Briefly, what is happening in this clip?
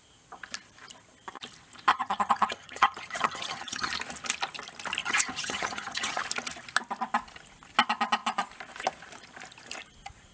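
Toads scrambling and splashing in shallow water in a plastic bucket.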